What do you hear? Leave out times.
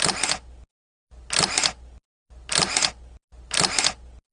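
Camera shutter clicks.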